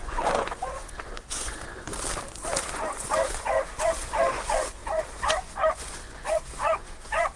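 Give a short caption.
Beagle hounds baying in short, repeated yelps as they run a rabbit's scent line.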